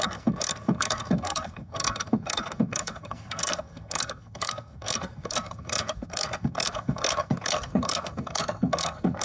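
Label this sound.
ratchet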